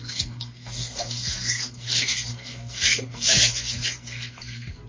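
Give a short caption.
Hands being rubbed together and wiped clean, a run of faint, soft swishing rubs.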